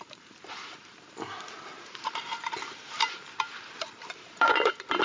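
Stirring and scraping in a metal camp pot of buckwheat and salted meat over a campfire, with scattered small clicks throughout. About four and a half seconds in there is a burst of louder clinks and knocks.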